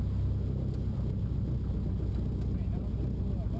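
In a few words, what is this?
aircraft engine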